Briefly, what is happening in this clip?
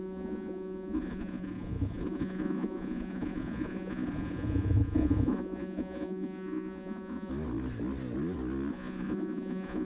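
KTM four-stroke motocross bike ridden hard, heard close up from on the bike. The engine revs rise and fall over and over as the rider opens and closes the throttle and shifts through the track's sections.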